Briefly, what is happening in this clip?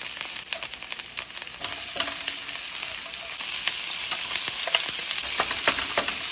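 Sardines and rice frying in a skillet: a steady sizzling hiss broken by sharp clicks and taps of a utensil stirring against the pan.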